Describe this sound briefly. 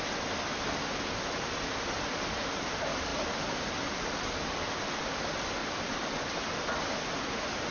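Steady rain falling on a window pane, a dense even hiss with now and then a single louder drop.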